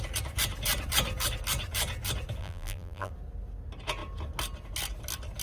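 Ratchet wrench clicking fast as an Allen socket backs out a brake caliper's guide pin bolt, the clicks thinning out about halfway through.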